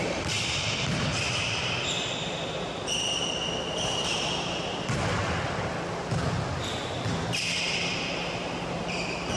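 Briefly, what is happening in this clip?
Basketball bouncing on a hardwood gym floor.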